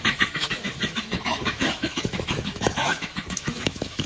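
A dog panting rapidly in quick, even breaths, about six a second.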